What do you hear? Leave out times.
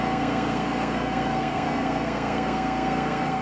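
A steady mechanical drone with a constant whine over it, running without a break.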